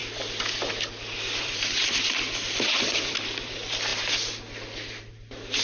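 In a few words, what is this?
paper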